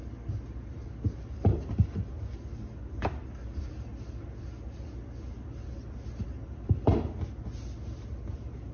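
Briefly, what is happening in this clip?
Flour-tortilla dough being pressed by hand and rolled out with a wooden rolling pin on a countertop: scattered taps and knocks of hands and pin against the counter, several louder thumps among them, over a steady low hum.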